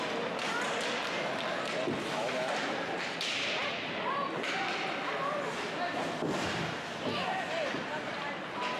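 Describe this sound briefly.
Ice hockey play in an indoor rink: repeated knocks and thuds of puck, sticks and players against the boards, over a continuous wash of skates and crowd noise.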